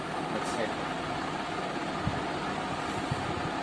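Steady background hiss with no distinct events: even room or line noise during a pause in talking.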